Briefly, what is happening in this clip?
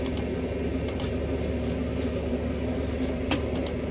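Computer mouse clicking about a dozen times at irregular intervals, over a steady low hum.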